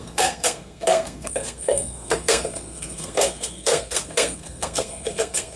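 Small scissors snipping through a thin plastic plate: a run of short, sharp cuts, about two or three a second and unevenly spaced.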